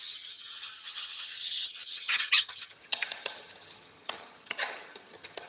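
Electric jigsaw cutting through the thin sheet-steel wall of a barrel: a steady harsh rasp for about two seconds, then a few short bursts, stopping about two and a half seconds in. Faint clicks of handling follow.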